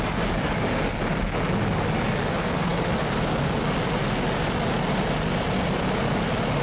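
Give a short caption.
Military transport helicopter running close by: steady rotor and engine noise with a high, steady turbine whine.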